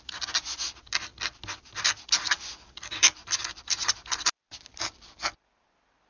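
Pen scratching across paper in quick, irregular strokes as a word is written out, stopping about five and a half seconds in. Near the end, church bells begin to fade in.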